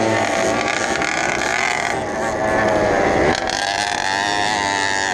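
Small two-stroke moped engine running at high revs with a wavering whine, easing off about one and a half seconds in and picking up again a little later.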